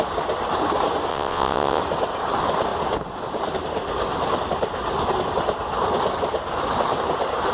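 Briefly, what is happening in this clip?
Electric-locomotive-hauled express train passing close by at speed.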